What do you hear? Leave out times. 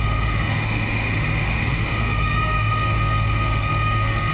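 Ultralight trike's engine and propeller running steadily in cruising flight, a constant drone with a steady higher whine, heard close from the cockpit with wind noise over the microphone.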